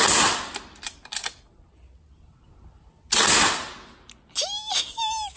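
Two shots from a Sumatra 500cc pre-charged pneumatic air rifle, about three seconds apart, each a sharp crack that dies away quickly. A brief voice is heard near the end.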